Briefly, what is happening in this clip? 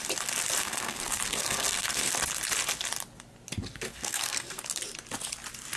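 Clear plastic zip bags of diamond-painting drills crinkling as they are handled and gathered up off a film-covered canvas.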